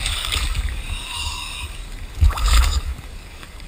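Choppy seawater sloshing and splashing against a camera at the water's surface, over a low rumble. A louder surge of water comes about two and a half seconds in, then the sound fades away.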